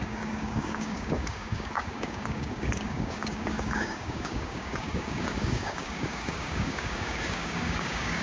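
Steady rain with footsteps ticking on wet pavement at a walking pace, over a low hum of passing traffic.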